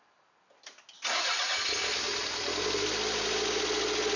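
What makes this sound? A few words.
car engine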